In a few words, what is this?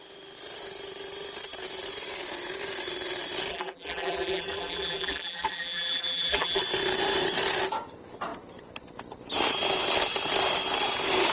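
dental float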